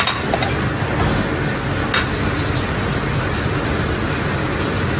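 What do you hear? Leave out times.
Large stockpot of chicken feet and whole chickens at a rolling boil, a steady rushing bubbling noise.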